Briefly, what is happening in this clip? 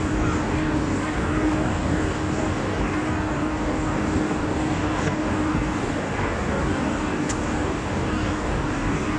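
Steady outdoor background noise with a constant low hum running underneath, like distant traffic or building machinery, and a few faint clicks.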